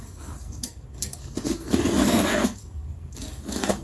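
Cardboard packaging being handled as an inner box is opened: a couple of light clicks about a second in, then a longer scraping rustle of cardboard just before the middle.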